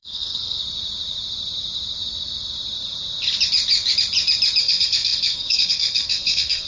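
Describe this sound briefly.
Steady high insect drone with birds calling.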